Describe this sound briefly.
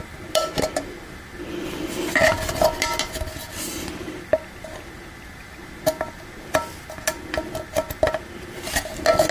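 An empty steel tin can being picked up, turned over and handled.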